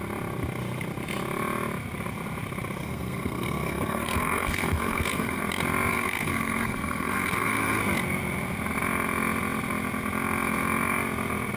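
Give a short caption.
Sport quad's engine heard from the rider's seat, running under throttle on a dirt track with several sharp clicks.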